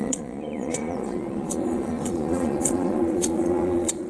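A steady low engine drone with a hum that sets in about a second in and holds, with scattered short high ticks over it.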